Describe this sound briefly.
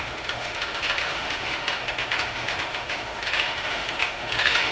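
60-inch rotary accumulation table turning, its load of 50 ml vials clinking against each other and the guide rail in a steady stream of small clicks, with a steady hum underneath.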